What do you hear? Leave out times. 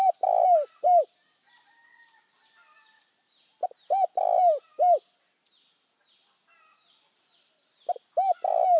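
Spotted dove cooing.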